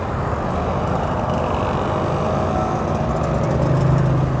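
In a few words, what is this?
motorcycle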